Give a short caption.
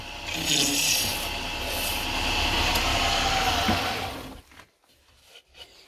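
Wooden workpiece spinning on a wood lathe with a tool rubbing and scraping against it, over the faint hum of the lathe.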